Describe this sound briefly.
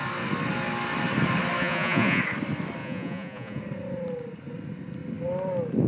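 Infiniti G35 coupe's V6 engine revving up and down over and over as the car slides in circles on wet pavement, each surge of revs joined by the hiss of the rear tyres spinning through water.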